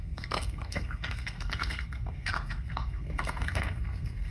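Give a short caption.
A two-month-old husky puppy chewing and crunching its food from a plastic tray, in irregular clusters of crunches with short pauses between mouthfuls.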